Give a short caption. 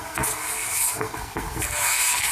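Silicone spatula spreading and smoothing thick cake batter in a metal tube cake pan: soft scraping and rubbing, with a few light ticks of the spatula against the pan.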